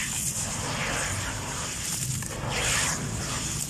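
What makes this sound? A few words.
wet sand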